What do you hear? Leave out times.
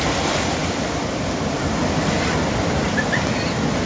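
Ocean surf breaking and foaming up a sandy shore.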